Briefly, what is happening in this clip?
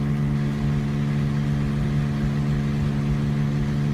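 Cessna 206 floatplane's six-cylinder piston engine and propeller running steadily at low taxi power on the water, heard from inside the cabin.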